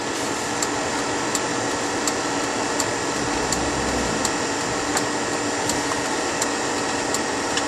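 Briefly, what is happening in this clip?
Car heater fan blowing steadily inside the car's cabin, just switched back on.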